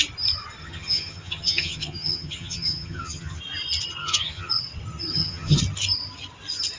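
A bird chirping over and over, short high chirps repeated a couple of times a second, with a few soft knocks and a light rustle beneath.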